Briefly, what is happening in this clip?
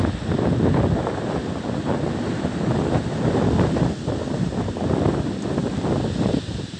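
Strong, gusty wind buffeting the microphone.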